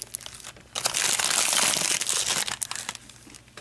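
Thin plastic wrapping crinkling as a small vinyl figure is unwrapped from its bag: a brief rustle at the start, then a longer stretch of crinkling from about a second in until near three seconds.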